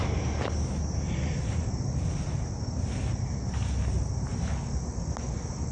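Outdoor insect chorus: a steady high-pitched trill that pulses about twice a second, over a low rumble, with a sharp click about half a second in and another near the end.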